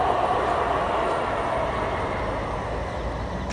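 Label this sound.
trolley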